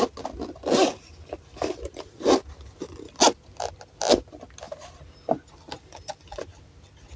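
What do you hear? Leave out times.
Zip of a fabric-covered hard-shell watch case being pulled open around the case in a series of short, faint zipping strokes, mixed with handling of the case's fabric shell.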